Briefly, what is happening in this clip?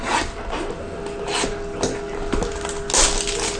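Plastic wrapping on a trading-card hanger box being torn open and crinkled by hand.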